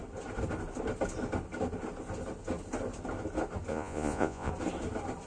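Front-loading washing machine in its wash cycle: the drum turning and the wet laundry tumbling and sloshing in soapy water, with irregular soft thuds and splashes.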